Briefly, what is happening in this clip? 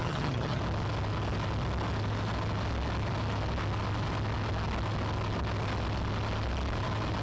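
Speed boat's engine running steadily at speed with a strong low drone, under an even rush of wind and water.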